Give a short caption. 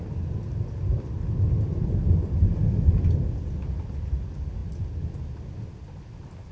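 A roll of thunder.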